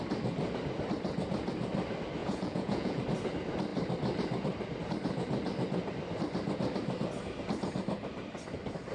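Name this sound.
train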